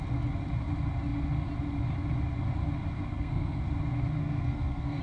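Steady low rumble of a Boeing 737-800 in flight, heard inside the cabin by a window over the wing: its CFM56 engine and the airflow make an even drone with a faint steady hum.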